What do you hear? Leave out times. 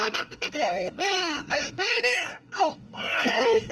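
Young child laughing in many short, high-pitched bursts.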